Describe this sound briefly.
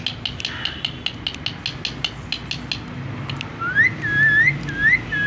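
Indian ringneck parakeet calling.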